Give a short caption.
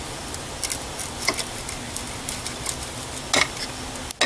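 A flat metal tool prying and scraping at the glued-on aluminum heat sink of an automotive ignition module, with scattered light clicks and ticks of metal on metal and breaking bits.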